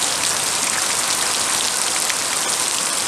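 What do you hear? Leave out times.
Heavy rain and gusting wind in a storm, a steady hiss.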